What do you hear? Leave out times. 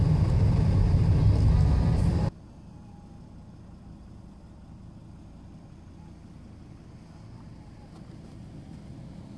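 Car driving on a snow-covered road, heard from inside the cabin.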